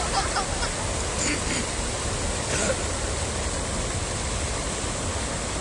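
Water rushing steadily over a dam: a continuous even rush.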